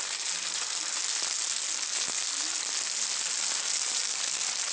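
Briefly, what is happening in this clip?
Egg rolls frying in hot oil in a skillet.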